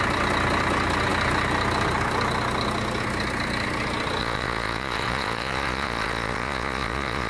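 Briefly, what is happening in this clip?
Scania 114 G 380's straight-six diesel engine idling steadily, its level rising and falling as the sound is picked up from different points along the truck.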